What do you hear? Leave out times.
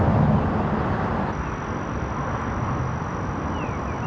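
Outdoor ambience.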